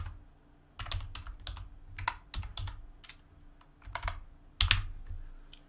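Typing on a computer keyboard: short runs of quick keystrokes with brief pauses between them, the loudest run about four and a half seconds in.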